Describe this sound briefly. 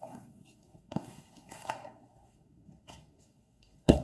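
Slime with foam beads being squished, kneaded and pulled by hand, giving irregular sticky crackles and pops.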